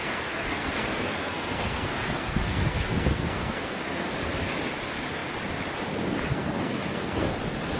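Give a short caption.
Steady rushing wind noise on the microphone, with irregular low buffeting thumps.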